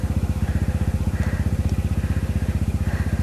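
Two-stroke dirt bike engine idling with a fast, even, steady beat.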